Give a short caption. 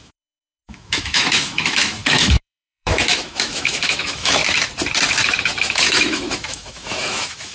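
Dense, irregular clicking and tapping with a few sharper knocks, from a dog moving about on a tiled floor with a toy rifle strapped to its back.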